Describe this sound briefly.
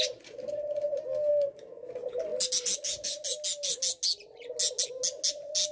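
Pet doves cooing in low, drawn-out notes.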